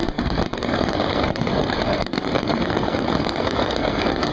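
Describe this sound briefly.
Fireworks display going off without pause: a dense run of bangs and crackling from many bursting shells and cakes.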